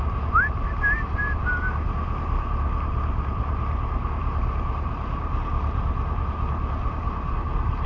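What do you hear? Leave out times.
Motorboat engine running steadily under way: a low rumble with a steady whine above it, and wind on the microphone.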